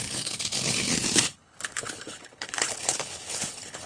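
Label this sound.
packaging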